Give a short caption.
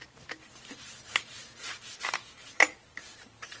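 Cloth wiping toner off the metal blade of a Lexmark laser printer drum unit: faint rubbing.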